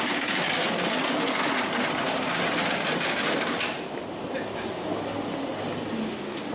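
Razor XL Crazy Cart with a 1000 W motor upgrade driving, its small wheels rumbling and rattling over coarse asphalt. The rattle eases about three and a half seconds in as the cart rolls onto the smooth concrete floor of the garage.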